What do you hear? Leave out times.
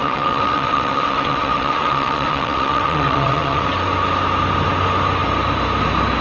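Steady engine-like mechanical hum with a constant high whine.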